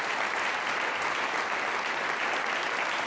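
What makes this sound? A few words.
applause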